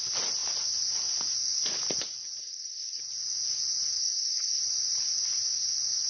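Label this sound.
cicada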